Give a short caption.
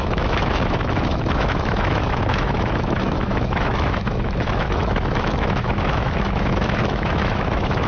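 Heavy wind rush over the microphone of a motorcycle-mounted camera at steady cruising speed, with the bike's engine running underneath. The sound is loud and unchanging throughout.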